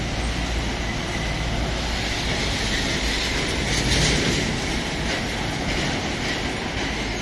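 Steady low rumble and hiss of street traffic, with a faint high whine running through it.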